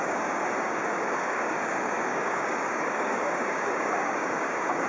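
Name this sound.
waterfall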